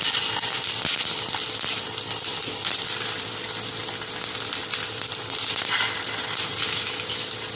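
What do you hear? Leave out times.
Hot oil sizzling in a non-stick frying pan as onion rings and beaten egg fry in it, with a few clicks against the pan.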